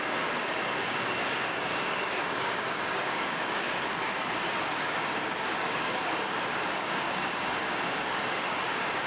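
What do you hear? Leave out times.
Steady running noise of a CNC router working through an automatic tool change.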